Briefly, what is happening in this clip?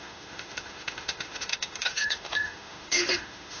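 Workshop sounds from taking apart an old bench grinder's shaft, housing and motor: scattered metal knocks and clinks.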